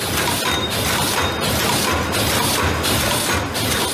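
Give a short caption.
Paper soup-bowl forming machine running in production, a continuous mechanical clatter of clanks and clicks.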